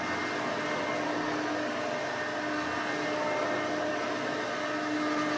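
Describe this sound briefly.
1993 Hoover Encore U4245 upright vacuum cleaner (5.5 amp) running steadily while pushed over carpet, a constant motor hum with a steady low tone. The owner finds it a bit loud for its amperage and means to check the fan for chips; its belt is due for replacement.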